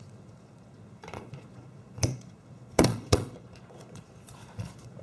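Hands handling a plastic plug and jumper wires: a few sharp clicks of plastic on plastic, the loudest two close together a little past the middle.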